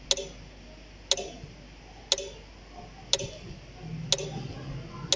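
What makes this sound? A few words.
clock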